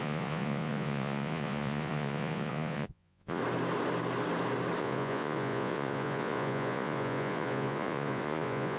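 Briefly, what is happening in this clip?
Harbor cruise boat's engine running steadily under a broad hiss of wind and water.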